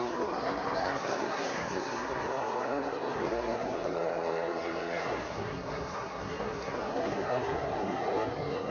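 Several racing scooter engines revving hard as the scooters pass through a bend, their pitch rising and falling as they brake and accelerate, the pitch climbing again in the second half.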